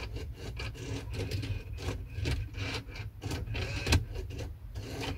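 Mercedes E500 W211 in-dash CD changer faintly whirring and clicking as it searches its magazine for disc 2, with irregular small clicks over a steady low hum. The magazine is empty, so no disc is found.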